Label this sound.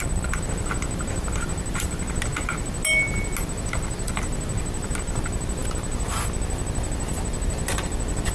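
CPU cooler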